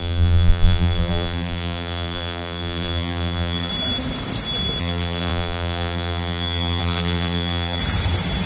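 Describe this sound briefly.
Street noise of vehicles running and a low rumbling, with indistinct voices in the background and a faint steady high-pitched whine.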